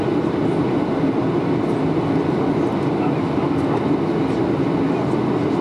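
Steady cabin noise of a Boeing 737-800 in flight, heard from a window seat over the wing: its CFM56 jet engines and the airflow make an even, unbroken rumble.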